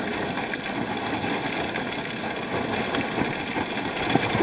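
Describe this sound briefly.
Bicycle rolling over a rough gravel track, the tyres crunching steadily and the bike rattling with scattered small knocks, with wind on the action camera's microphone.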